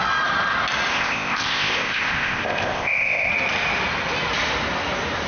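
Ice hockey sounds: several sharp clacks of sticks and puck over arena crowd noise. About three seconds in, a referee's whistle gives one steady blast of about a second and a half, stopping play.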